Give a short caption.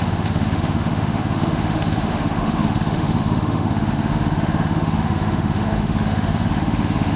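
Remote-control slope mower's 9 hp Loncin single-cylinder petrol engine running at a steady speed, an even, unchanging engine hum with no revving.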